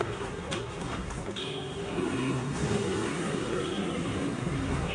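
Road traffic: a steady low rumble with an engine note that grows louder about two seconds in, and a few brief high tones over it.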